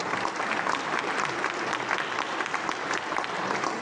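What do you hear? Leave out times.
Congregation applauding, steady dense clapping from many people.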